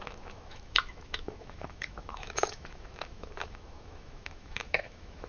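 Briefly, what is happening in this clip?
Close-miked eating: wet chewing and crunching of curried prawns and rice eaten by hand, full of sharp mouth clicks.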